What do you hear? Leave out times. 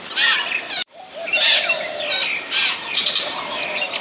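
Burmese shrike calling, from a decoy-call recording.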